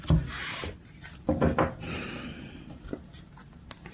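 Tarot cards being handled over a cloth-covered table, faint: a soft tap, a brief rub of card stock sliding, then a couple more soft taps.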